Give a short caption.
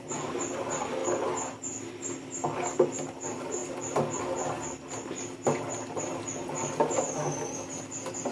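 A metal spoon or ladle stirring and knocking in a cooking pot as masala for sambar is fried and thinned, with irregular clinks and scrapes.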